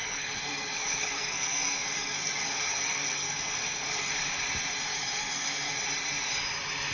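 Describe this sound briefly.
F/A-18 jet engines running on a carrier flight deck, a loud steady whine with several high tones.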